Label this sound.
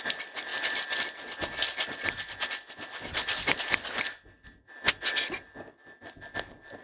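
cocktail shaker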